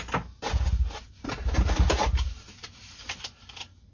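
Hands handling fitness accessories and straps in a foam-lined box. There are two stretches of rubbing and rustling with low thumps in the first half, then a few light clicks.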